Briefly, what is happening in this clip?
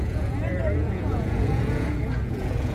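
Chatter of several people nearby over a steady low rumble of street traffic.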